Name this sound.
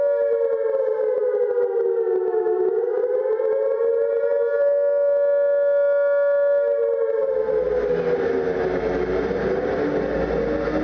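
siren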